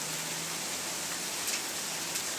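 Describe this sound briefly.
Steady rain falling, with scattered sharper ticks of single drops landing close by.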